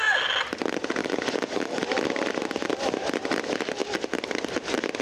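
Rapid, overlapping gunfire from several rifles on a firing range: a dense, continuous crackle of sharp shots, starting about half a second in.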